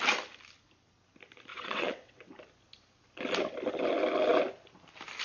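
Ice rattling in a plastic cup as it is shaken, then close-up eating and drinking mouth sounds. The loudest of these is a noisy stretch of about a second and a half near the end.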